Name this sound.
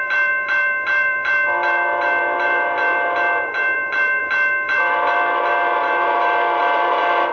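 train horn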